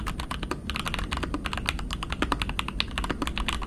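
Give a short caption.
Continuous typing on a Scarlet TKL mechanical keyboard with lubed Jwick Black linear switches, an aluminium plate, an O-ring mount and PBT keycaps.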